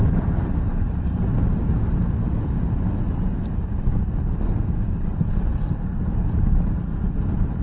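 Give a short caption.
Wind rushing over the microphone of a Honda Africa Twin 1000cc parallel-twin motorcycle riding along, with the engine and tyres running underneath.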